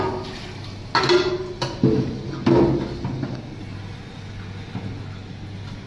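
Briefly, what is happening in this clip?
Pots, dishes and utensils clattering during kitchen work.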